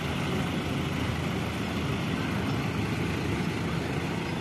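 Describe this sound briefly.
Canvas-covered army trucks running at low speed as they drive past, a steady low engine sound with traffic noise.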